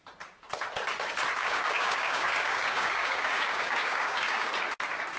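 Audience applauding. The clapping comes in about half a second in and holds steady, with a brief break near the end.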